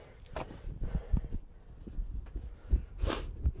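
Footsteps and scattered light knocks, with a short breath-like hiss a little past three seconds in.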